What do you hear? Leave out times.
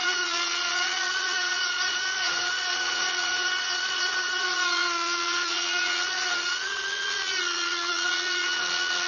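Hand-held rotary tool grinding pine knot wood with a small ball burr: a steady high motor whine that sags briefly in pitch a couple of times.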